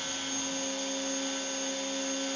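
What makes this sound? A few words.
CNC router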